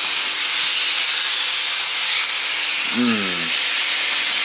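Marinated chicken pieces, onion and garlic sizzling in a hot wok, a steady hiss as the food is stirred with a wooden spatula. A short hummed vocal sound comes about three seconds in.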